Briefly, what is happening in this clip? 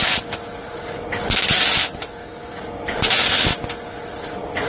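MIG welder laying a row of spot welds on sheet metal.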